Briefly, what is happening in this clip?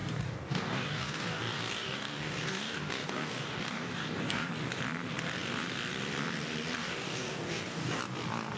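A pack of racing ATVs (sport quads) running at once, many engines overlapping and their pitch rising and falling as riders accelerate and let off.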